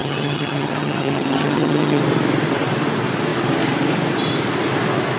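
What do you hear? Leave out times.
Steady street traffic noise.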